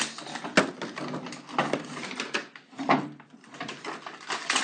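Plastic bag packaging crinkling and crackling as it is pulled and torn open by hand, in irregular bursts that are busiest near the end.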